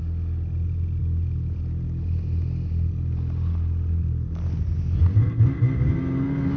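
Snowmobile engine running at low speed with a steady low drone. About five seconds in, the revs rise briefly, with a few short surges.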